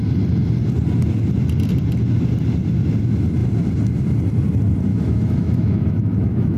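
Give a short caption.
Steady low rumble of jet engines and airflow heard inside the cabin of a Ryanair Boeing 737 airliner on its landing approach.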